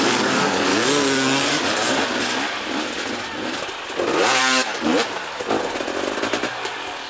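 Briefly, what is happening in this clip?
Hard enduro motorcycle engine revving hard, its pitch rising and falling over and over as the rider works the throttle.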